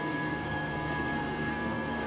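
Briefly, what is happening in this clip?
Steady cabin noise inside an Airbus A320 airborne after takeoff: jet engines and rushing air, with several steady engine tones and one high whine standing out above the rest.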